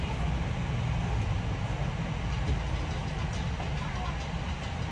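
MAN ND323F bus heard from inside the cabin while under way: a steady low drone of the engine and driveline, with road rumble.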